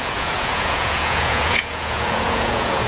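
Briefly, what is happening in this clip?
A small metal tool scraping the loose, partly set mortar off the edges of freshly struck grapevine joints on a stone wall, in about three long strokes.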